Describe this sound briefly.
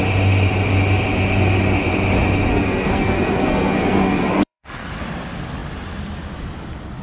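Electric commuter train pulling into a station platform.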